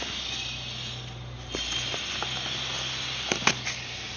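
Corrugated cardboard box flaps being pulled open and handled: rustling and scraping with a few sharp clicks, two of them close together near the end.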